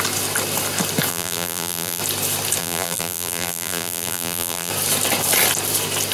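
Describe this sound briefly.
Shetland sheepdog mother licking her newborn puppy clean: faint, wet licking and smacking clicks over a steady low hum.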